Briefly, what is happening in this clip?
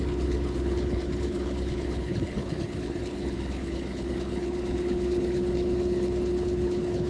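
Engine of a Berkenheger weed-harvesting boat running steadily.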